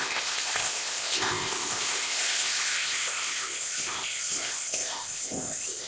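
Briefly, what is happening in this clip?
Freshly added sliced onions sizzling in hot oil in a steel kadai.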